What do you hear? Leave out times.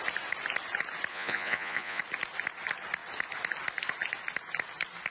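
Audience applauding.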